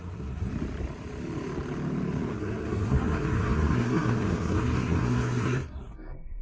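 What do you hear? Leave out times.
Britten-Norman BN-2 Islander twin-engine propeller plane taxiing close by, its engines and propellers running and growing louder as it approaches.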